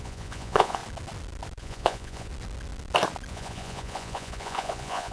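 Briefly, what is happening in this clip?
Handling of perfume bottles and their cardboard boxes on a desk.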